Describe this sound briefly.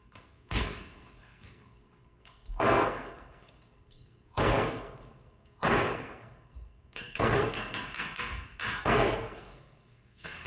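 Heavy cleaver chopping through pieces of fish on a wooden cutting board.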